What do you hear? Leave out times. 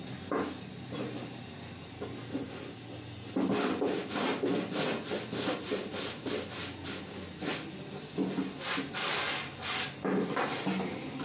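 Irregular knocks and rubbing of objects being handled and scraped, with a few sharper knocks standing out.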